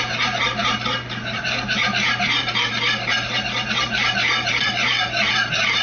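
Wire whisk beating a thin sour-cream and wine sauce in a nonstick skillet: quick, even swishing strokes with the wires scraping the pan bottom, as the sour cream is whisked in. A steady low hum runs underneath.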